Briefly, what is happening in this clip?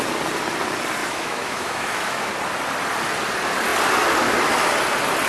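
Road traffic noise, a steady rushing haze of motor vehicles.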